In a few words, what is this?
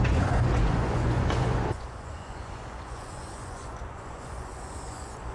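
spray can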